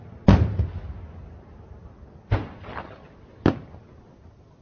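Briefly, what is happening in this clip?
Daytime aerial fireworks.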